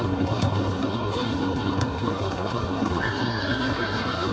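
A horse whinnies once, its pitch falling, about three seconds in, over a steady rumbling, clattering din of battle.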